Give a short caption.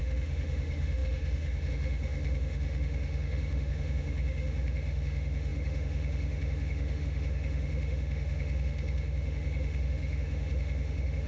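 Ford F-100's big-block V8 idling steadily as it warms up after a cold start in 17-degree weather.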